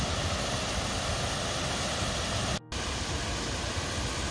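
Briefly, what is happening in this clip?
Loud steady rushing noise with no clear tone, like rushing water or wind.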